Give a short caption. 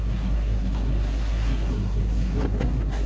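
Excavator's diesel engine running steadily under a rushing noise, with a few short knocks of the machine at work.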